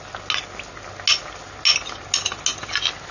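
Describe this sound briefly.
A spoon stirring cornstarch slurry in a small ceramic bowl, clinking against the bowl's side in about a dozen short, irregular ticks.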